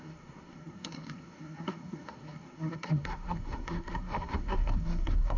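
Small, quick clicks and ticks of fingers twisting a screw-down wire terminal cap on an H&M Duette controller to clamp a looped wire. The clicks are sparse at first and come thick and fast from about halfway through, over low handling bumps.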